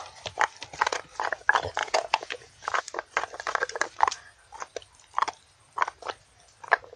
Speech > Solo speech
recorded at mobile phone